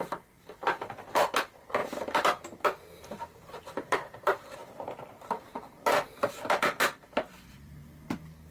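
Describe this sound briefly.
Irregular clicks, taps and knocks of a plastic ring light and its stand being handled and adjusted by hand.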